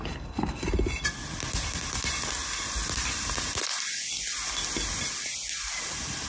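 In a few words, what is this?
frying spices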